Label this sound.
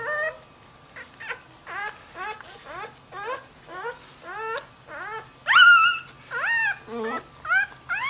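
puppy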